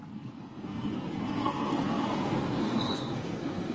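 Diesel-electric locomotive and passenger coaches passing close by, the engine and the wheels on the rails growing louder about a second in and staying loud. A brief high squeak about three seconds in.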